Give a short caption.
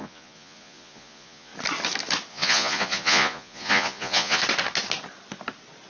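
A sheet of paper, the order's packing slip, crinkling as it is unfolded and handled.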